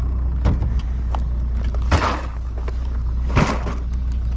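Boat motor idling with a steady low hum, with three short knocks on the boat, the second and third the loudest.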